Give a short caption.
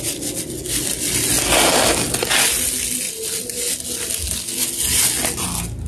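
Plastic food-prep gloves and baking paper crinkling and rustling in irregular crackles as gloved hands sprinkle toppings and press bread slices into a lined pan.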